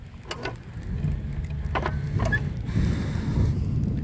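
Low rumble of wind buffeting the microphone, growing stronger about half a second in, with a handful of sharp clicks and knocks scattered through it.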